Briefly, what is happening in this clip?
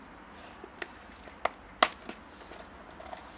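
Clip-lock plastic food container handled on concrete.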